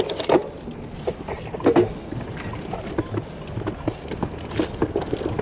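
Mountain bike rolling down a steep rock slab, with the tyres and bike clattering in irregular knocks over the rock, loudest just after the start and about one and a half seconds in, over a steady rush of wind on the microphone.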